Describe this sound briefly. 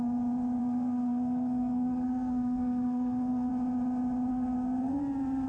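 Multirotor drone's electric motors and propellers whining at a steady pitch, heard from on board.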